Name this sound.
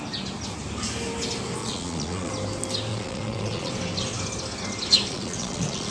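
bird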